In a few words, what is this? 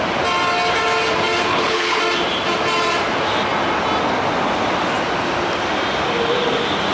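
train horn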